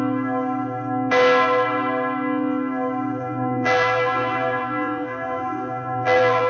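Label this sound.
church bell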